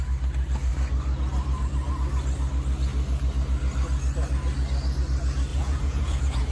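Radio-controlled 4WD racing buggies running on a dirt track, their motors whining up and down in pitch as they race. Under them is a steady low throbbing hum, pulsing about seven times a second.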